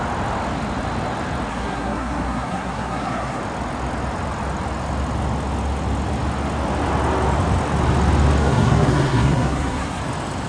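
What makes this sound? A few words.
car engine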